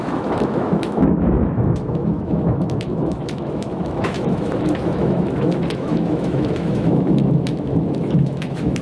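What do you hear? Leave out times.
Thunderstorm: a continuous rolling rumble of thunder under steady rain.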